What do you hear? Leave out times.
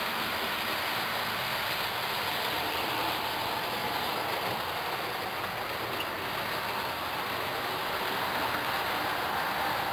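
OO gauge Bachmann BR Standard Class 4MT tank model locomotive running steadily over the track, giving an even rolling whirr of its wheels on the rails.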